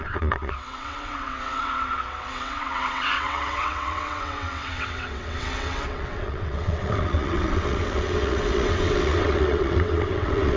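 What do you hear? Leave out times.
Toyota Celica Supra with a 7M-GE straight-six being driven hard.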